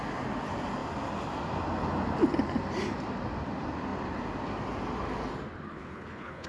Soundscapes > Other
A woman's soft laughter during street noise
cars, voice